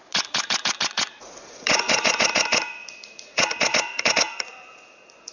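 Polarstar high-pressure-air airsoft rifle firing three short full-auto bursts of about eight shots a second, with a ringing note lingering after the second and third bursts.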